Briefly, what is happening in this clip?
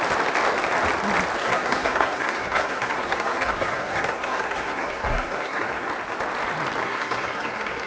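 An audience applauding a finished speech, the dense clapping starting at once and tapering off slowly.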